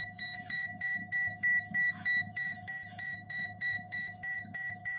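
Fan controller's built-in buzzer beeping in an even, rapid series of high-pitched beeps, about three a second: its alarm for the second fan channel. A steady low hum runs underneath.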